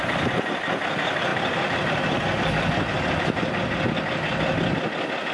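Caterpillar C15 Acert 14.6-litre inline-six turbo diesel in a semi truck idling steadily.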